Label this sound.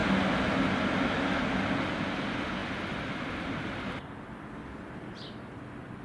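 train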